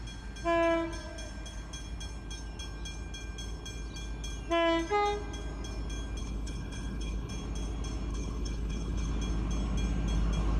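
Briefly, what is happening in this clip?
XPT diesel passenger train giving a little toot on its horn: one short blast.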